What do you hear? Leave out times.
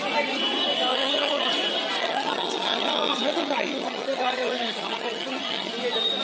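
Many voices talking over one another: a crowd of bystanders chattering steadily, with no single voice standing out.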